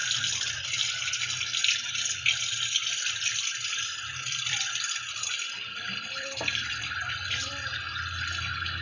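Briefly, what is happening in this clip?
Water running steadily from a tap, an even rushing noise with a faint low hum beneath it.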